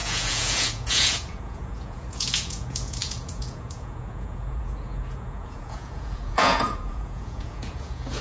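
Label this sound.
aerosol spray can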